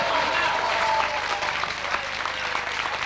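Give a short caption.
A room of people applauding.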